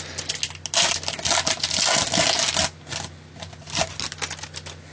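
Foil wrapper of a hockey card pack being torn open and handled: a run of crackling, crinkling rustles for about two seconds, then a few fainter rustles.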